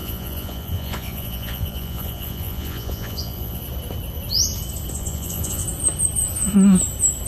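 Outdoor garden ambience: insects trill steadily at a high pitch throughout, and in the second half a bird gives a rising note and then a rapid run of high repeated notes, about six a second. Near the end a short, wavering lower call is the loudest sound.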